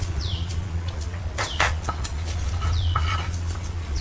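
A bird chirping: four short falling calls about a second apart, over a steady low rumble, with a few light clicks near the middle.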